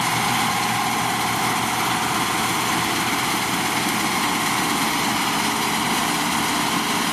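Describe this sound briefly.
New Holland Clayson 8070 combine harvester running steadily under load while cutting and threshing winter barley: its diesel engine drones evenly together with the whirr of the header and threshing machinery.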